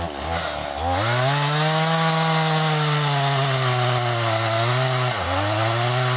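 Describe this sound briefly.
Two-stroke chainsaw running at high revs while cutting into the trunk of a large tree, its pitch sagging and recovering over and over as the chain loads in the wood.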